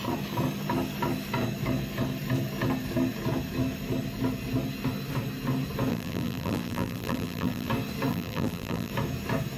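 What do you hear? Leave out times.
Small motor-driven meat grinder starting up and running steadily, its auger turning with a fast mechanical rattle and hum.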